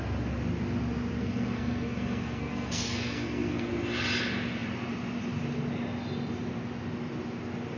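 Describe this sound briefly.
Steady roar of glassblowing furnace burners and workshop extraction fans.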